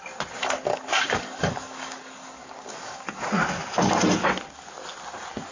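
Scattered light clicks, knocks and clatter of gear and objects handled at close range in a small bathroom during a search, with a louder cluster about three and a half seconds in.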